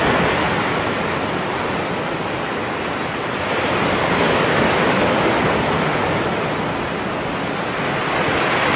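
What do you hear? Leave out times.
Ocean surf.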